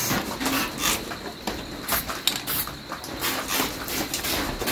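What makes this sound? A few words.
spray can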